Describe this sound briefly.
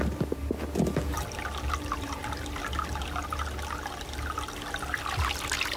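Water trickling in a small stream, with scattered clicks and knocks over stones.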